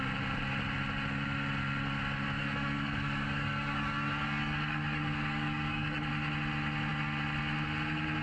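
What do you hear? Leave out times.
Suzuki GSX-R600 K4's inline-four sport-bike engine through a Werx aftermarket exhaust, heard from an onboard camera at track speed with wind rush over the microphone. The engine holds a steady high pitch for a long stretch.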